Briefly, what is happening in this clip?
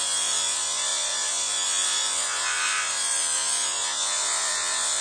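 Corded electric drill with an abrasive disc spinning up and scrubbing rust off a motorbike's spoke wheel rim.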